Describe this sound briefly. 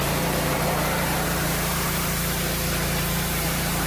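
Pressure washer running steadily, the pump motor's hum under the hiss of the spray jet washing a tub of sea cucumbers.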